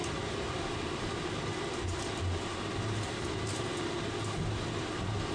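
Tram running along the track: a steady rumble with irregular low knocks and faint rattles.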